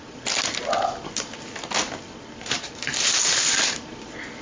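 Plastic candy wrapping crinkling as Peeps are handled: a few short rustles, then a longer crinkle about three seconds in.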